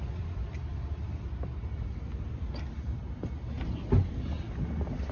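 Wind buffeting a handheld camera's microphone as an uneven low rumble, with faint handling clicks and one sharp thump about three and a half seconds in.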